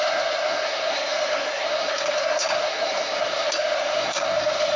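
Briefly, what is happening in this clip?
Cut steel bracket plates clinking and tapping against a steel welding table as they are handled and fitted together, about ten scattered sharp clicks over a steady background hum.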